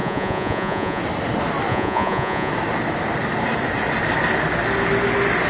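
Fire trucks' engines running, a steady loud rumble and hiss of street noise, with a brief sharp sound about one and a half seconds in.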